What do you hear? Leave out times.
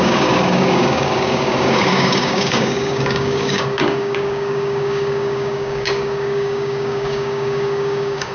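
Wood lathe spinning with a steady motor hum while a flat scraper cuts a small jarrah lidded box, a continuous scraping hiss broken by a few brief gaps where the tool lifts off.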